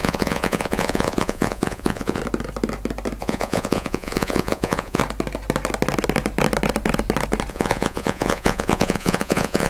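Objects being handled close to the microphone for ASMR: a dense, unbroken run of rapid clicking, tapping and crackling, several sharp ticks a second, growing louder a little after halfway.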